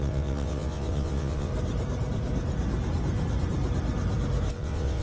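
Helicopter running at idle on the ground with the door open: a loud, steady low rumble of engine and rotor with a fast, even beating chop. A single sharp click comes near the end.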